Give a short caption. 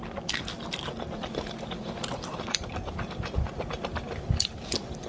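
Chewing and biting of spicy skewered food, a continuous run of small irregular crackles and clicks with a few sharper crunchy snaps.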